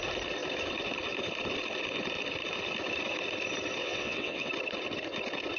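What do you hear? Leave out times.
Metal lathe turning a welded steel hydraulic shaft while a cutting tool cuts into the weld bead at the shaft-to-clevis joint: a steady machine run with a high ringing tone from the cut.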